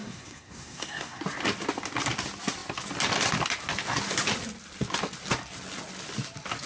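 Rustling and crinkling of a paper bag with small knocks as a toddler rummages through it, busiest and loudest around the middle.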